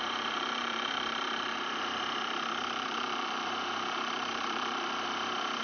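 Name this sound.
air pump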